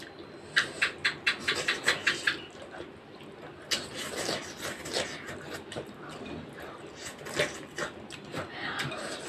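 Eating sounds from two people eating instant noodles with forks from plates: short clicks and smacks of chewing and fork on plate. There is a quick run of about five clicks a second for about two seconds, then fainter, scattered eating sounds.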